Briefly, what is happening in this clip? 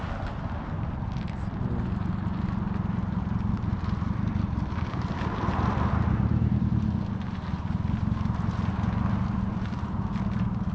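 Outdoor car-meet ambience.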